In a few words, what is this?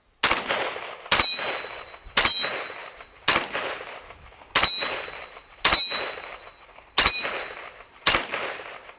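pistol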